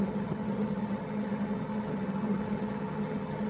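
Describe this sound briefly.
Hydronic diesel heater running: a steady whirring hum made of several tones.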